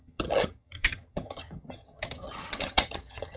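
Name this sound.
shrink wrap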